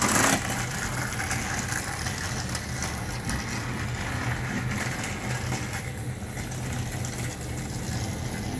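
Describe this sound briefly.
Battery-powered Thomas & Friends TrackMaster toy train engines running on plastic track with a steady motor-and-gear whir.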